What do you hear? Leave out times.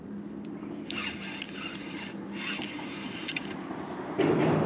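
Light handling noise with a single click.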